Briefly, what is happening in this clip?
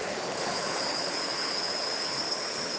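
Three small jet turbines running together with a loud, steady rushing roar. Their separate high whines climb slowly in pitch one after another as the turbines spool up during warm-up.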